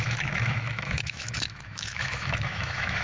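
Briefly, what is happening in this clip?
Water from a garden hose pouring into a plastic bucket, heard from the bottom of the bucket as it fills: a steady rushing splash that starts suddenly.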